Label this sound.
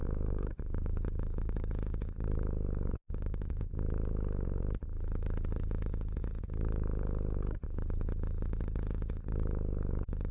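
cat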